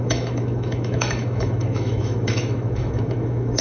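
Tarot cards being handled and laid down on a table: a few soft clicks and taps, then one sharper snap near the end, over a steady low hum.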